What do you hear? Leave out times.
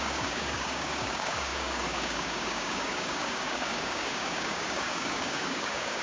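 Steady rush of a rocky mountain stream flowing over boulders.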